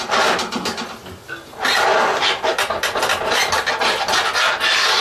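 A utensil scraping and stirring across the bottom of a cast iron skillet full of thick milk gravy, in rapid repeated strokes. There is a brief lull about a second in, then steady scraping resumes.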